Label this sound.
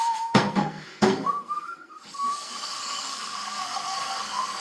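running tap water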